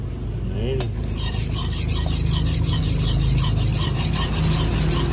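Steel knife blade, forged from M30 gun-barrel steel, being rubbed back and forth on a wet whetstone in quick, even strokes that start about half a second in. This is a test sharpening to judge the hardening: the stone should grip the edge moderately.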